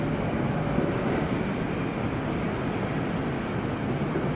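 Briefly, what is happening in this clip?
Kintetsu electric train running close by.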